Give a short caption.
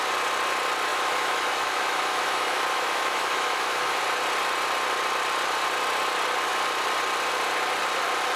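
Generator engine running with a loud, steady drone and a constant hum, unchanging in pitch and level.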